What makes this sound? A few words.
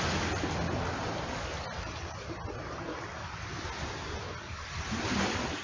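waves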